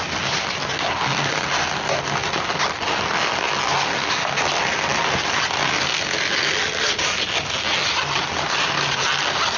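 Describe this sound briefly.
Latex modelling balloons (160s) rubbing against one another as they are twisted, pinch-twisted and wrapped around the sculpture.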